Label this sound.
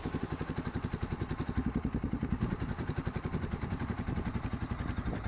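motorcycle exhaust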